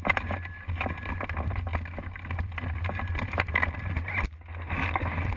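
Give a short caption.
Wind buffeting the microphone of a camera mounted on a hang glider as it lands and is run and walked across grass: a steady low rumble broken by frequent knocks and rattles from the glider's frame.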